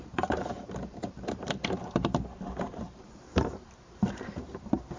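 Irregular clicks, taps and scrapes of split plastic tubing being worked over vinyl tubing and laid inside a hard plastic planter box, with one louder knock about three and a half seconds in.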